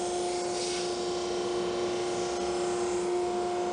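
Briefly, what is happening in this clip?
A single-ended drum sander running with a steady hum while hardwood veneer pieces are fed through, the sanding hiss coming and going between passes.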